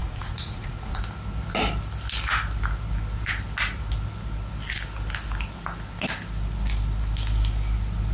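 Slime being squeezed from a plastic piping bag onto a layer of slime in a dish: small irregular pops and clicks, a few of them louder, the loudest past the middle.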